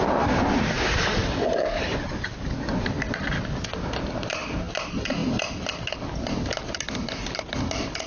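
Red hand-pump oil can being worked, its lever clicking a few times a second, irregularly, as oil is squirted into a motorcycle engine's oil feed during an oil refill.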